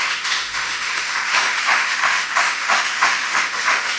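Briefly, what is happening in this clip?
Audience applauding: many people clapping at once.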